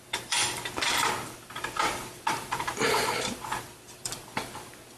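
Metal-on-metal clicks, knocks and scrapes as a Raijintek Tisis dual-tower CPU heatsink is worked into its mounting with a screwdriver. The run lasts about three seconds, with the loudest knock about half a second in, and a few light ticks follow.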